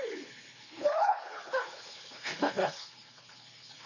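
A few people shouting and whooping in excitement, with laughter, in several short bursts.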